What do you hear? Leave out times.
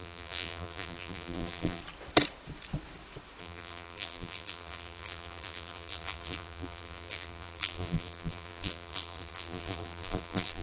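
Two people eating rice and curry with their hands, close to a table microphone: chewing and many irregular short clicks of mouths and fingers.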